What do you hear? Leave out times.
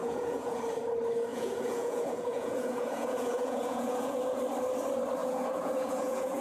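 Vancouver SkyTrain linear-induction-motor car running at speed, heard from inside the car: a steady rumble with a whine that climbs slowly in pitch as the train gathers speed.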